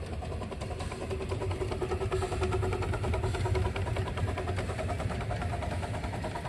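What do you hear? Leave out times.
Small live-steam locomotive and its train of loaded passenger cars rolling past, with many quick clicks of wheels over the rail joints.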